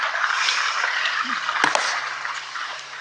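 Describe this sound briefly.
Skis hissing and scraping over packed snow on a downhill run, a steady rushing noise that rises and falls with the turns.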